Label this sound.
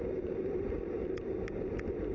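bicycle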